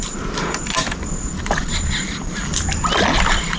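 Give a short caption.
Scattered sharp clicks and light metallic rattles.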